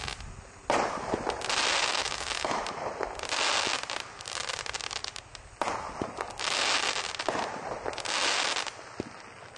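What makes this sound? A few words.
fireworks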